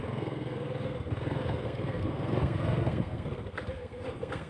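Small motorcycle engine running under way, growing louder, then easing off a little over three seconds in.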